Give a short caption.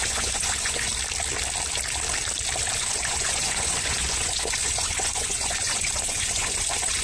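Water pouring and trickling in a steady stream with fine spattering drops, laid on as a bath for a caged blue-crowned hanging parrot.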